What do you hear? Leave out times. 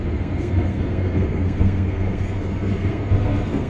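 MTR Island Line M-Train pulling out of a station, heard from inside the car: a steady running rumble that grows heavier as the train gets under way.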